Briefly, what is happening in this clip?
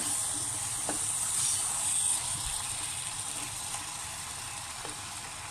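Chicken pieces in masala sizzling in a pressure cooker on low heat with no water added, stirred with a spatula that scrapes and knocks against the pot now and then.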